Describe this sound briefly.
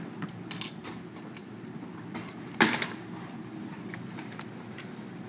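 Handling clicks and light taps as a laptop video card and its black heatsink cover are fitted back together.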